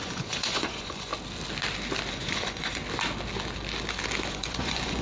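Black plastic wrapping being peeled and pulled off a small parcel by hand, crinkling steadily, with a few sharper crackles in the first half.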